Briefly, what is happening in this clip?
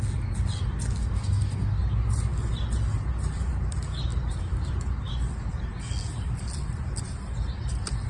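A small hand trowel poking planting holes in loose garden soil, with soft scraping, over a steady low rumble. Faint bird chirps come through now and then.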